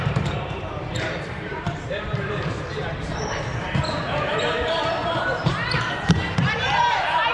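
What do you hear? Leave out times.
Players' voices calling out and echoing around a large gym, with scattered footfalls and sharp thuds on the hardwood court as they run.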